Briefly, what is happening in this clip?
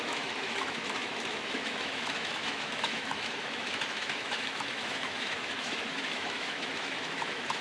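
Model railway trains running on the layout's track: a steady running noise with many light clicks of wheels passing over rail joints and points.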